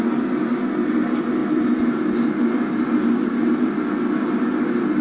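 A steady low hum with a hiss, unchanging in level and pitch.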